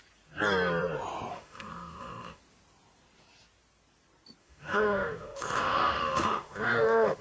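Hippo calf giving moaning distress calls while spotted hyenas bite into it: a pair of calls about half a second in, then another run of calls from about four and a half seconds in, with a quiet gap between.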